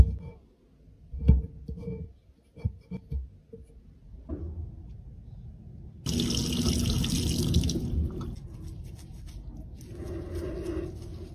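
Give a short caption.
Scratchy clicks of a hobby-knife blade scraping old pressed powder out of a metal compact pan.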